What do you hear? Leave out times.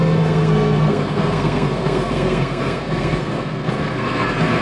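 Land Rover 109's turbo diesel engine, the Td5 five-cylinder from a 2002 Defender, running as the vehicle drives along, heard from inside the cab.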